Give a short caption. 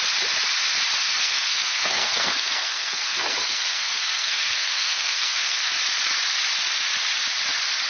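Waterfall pouring in thin streams down a layered rock face and splashing onto the rocks at its foot, heard from close by: a steady, even hiss of falling water.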